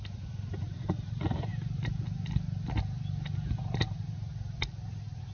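A low steady rumble with a faint steady hum, overlaid by a scatter of small sharp clicks and a brief rustle between about a half and four and a half seconds in.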